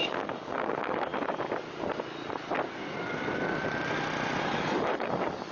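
Wind buffeting the microphone over the running engine of a moving motorbike, with scooter traffic passing close by. Several quick high horn beeps sound right at the start.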